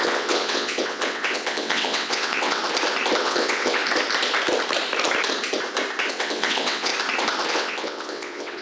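A group of people applauding: many hands clapping at once in a dense, uneven patter that eases off a little toward the end.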